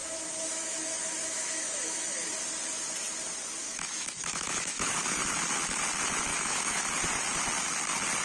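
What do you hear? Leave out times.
Pyrotechnic spark fountains hissing steadily.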